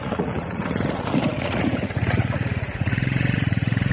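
Small underbone motorcycle engines running at low speed on a muddy peat track, with a steady putting rhythm. One bike passes close at the start, and a second grows louder as it approaches about three seconds in.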